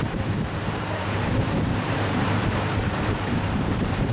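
Wind buffeting the microphone, a steady rushing noise with low rumble.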